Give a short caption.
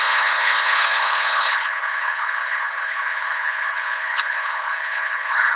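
Sped-up workshop ambience: a steady machine hum.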